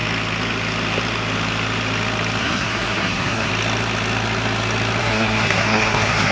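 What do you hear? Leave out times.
Vehicle engine running steadily.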